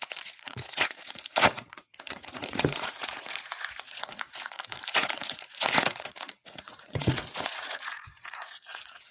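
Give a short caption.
Foil trading-card pack wrappers, 2023 Topps Heritage High Number baseball packs, being torn open and crinkled by hand.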